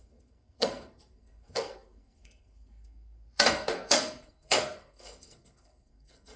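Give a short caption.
A sheet-steel frame cap plate being fitted against a truck frame rail.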